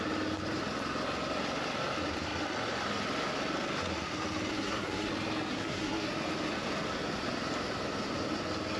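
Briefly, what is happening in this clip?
Single-cylinder dual-sport motorcycle engine running at a steady low trail speed, heard from on board the bike, its pitch shifting slightly with the throttle.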